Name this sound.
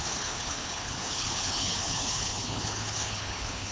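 traffic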